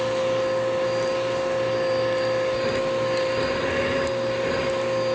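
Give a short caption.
Vacuum cleaner running with a steady high-pitched motor whine.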